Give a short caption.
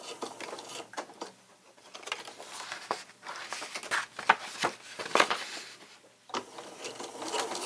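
Pfaff electric sewing machine stitching through paper and card.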